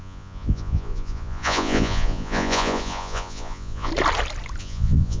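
Water splashing and sloshing hard and irregularly, starting about one and a half seconds in: a hooked brown trout thrashing at the surface of the stream.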